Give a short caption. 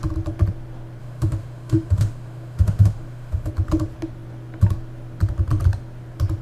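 Typing on a computer keyboard: irregular runs of keystrokes with short pauses between them, over a steady low hum.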